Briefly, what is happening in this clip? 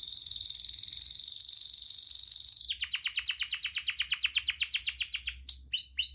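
Domestic canary singing.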